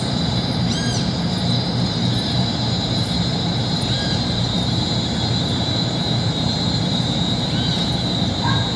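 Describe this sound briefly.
Outdoor ambience: a steady high-pitched insect trill, with scattered short bird chirps and a low steady hum underneath.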